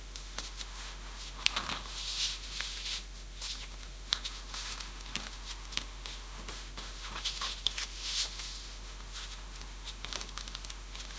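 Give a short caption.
A square sheet of paper being folded by hand, the corners brought in to the centre: irregular rustles and crisp crinkles as the paper is handled and the creases pressed flat, over a steady low hum.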